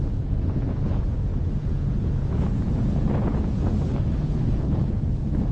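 Wind buffeting the microphone over the steady low hum of a boat motor running.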